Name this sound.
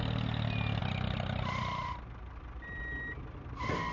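tractor engine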